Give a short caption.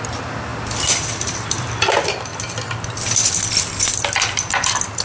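Keys jingling and clinking as they are handled at a small wooden wall key cabinet, a scatter of light metallic clicks over a low steady hum.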